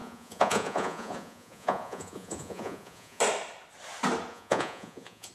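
Metal fittings of a vacuum coolant filler being coupled onto a radiator filler neck: a series of short knocks, clicks and rattles as the adapter, valve and hose are handled and pushed together.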